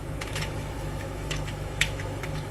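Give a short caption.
Metal spoon spreading tomato sauce over pizza dough on parchment paper.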